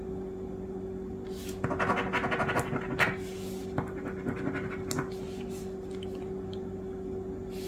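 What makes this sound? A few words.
scratch ticket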